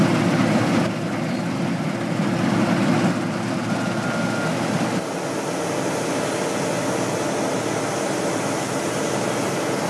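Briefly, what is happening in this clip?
New Holland 3550 AL combine harvester's six-cylinder Iveco/Fiat diesel engine and threshing gear running steadily while cutting barley, growing louder as it approaches. Later the combine is unloading grain through its auger into a cart, a steady running sound with a high hiss.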